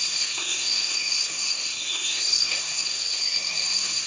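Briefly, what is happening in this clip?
Small electric rotor motors of a toy RC helicopter whining at a high pitch as it hovers.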